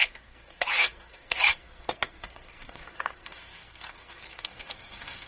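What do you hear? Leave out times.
Cardboard and wrapping of a sports-card box being torn and rubbed open by hand.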